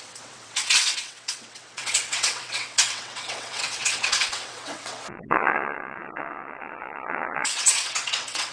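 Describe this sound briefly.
Ball-bearing chain nunchaku being swung in a freestyle routine: a dense, irregular run of metallic chain rattles and clinks and sharp knocks as the handles are caught and struck, over a steady low hum.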